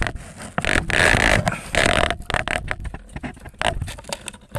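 Irregular knocks, clicks and scraping, with a rushing noise for a second or so about a second in, as things are handled and moved about in a small wooden boat.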